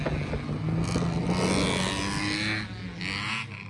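Off-road vehicle engine running steadily at low revs, getting louder in the middle with a rushing noise.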